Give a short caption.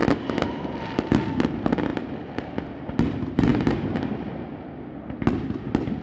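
Aerial fireworks shells bursting: many sharp bangs in quick succession over continuous crackling.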